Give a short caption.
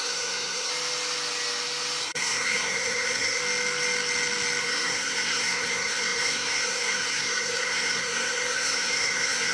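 Electric angle grinder with an abrasive cut-off disc cutting through steel rod: a steady motor whine over the hiss of the disc grinding metal.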